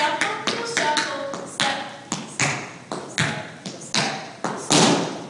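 Tap shoes striking the floor in a dance sequence: a run of sharp, separate taps, some in quick pairs, ending with one loud final stamp about four and a half seconds in.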